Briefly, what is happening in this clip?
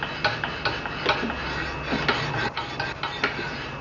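Diamond sharpening stone rubbed back and forth along the steel bevel of an axe clamped in a grinding jig, a continuous run of rasping strokes. It is polishing and smoothing the bevel, which is coming up quite smooth.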